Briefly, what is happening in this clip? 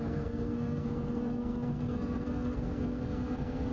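Yamaha MT-09's three-cylinder engine through a Yoshimura R55 slip-on exhaust, running under steady throttle on the road, its note held even and rising slightly as the bike gently gains speed.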